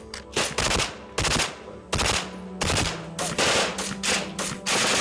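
Automatic weapons firing in repeated short bursts of rapid shots, a longer burst near the end, with blank-firing adapters on the muzzles in a training exercise.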